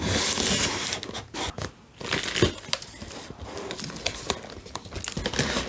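Cardboard shipping box being torn open by hand: packing tape ripping off and cardboard flaps scraping and crinkling, with scattered sharp cracks. The loudest rasp comes in the first second, then quieter rustling.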